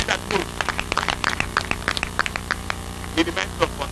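A quick, irregular run of sharp clicks or knocks lasting about two seconds, over a low steady hum.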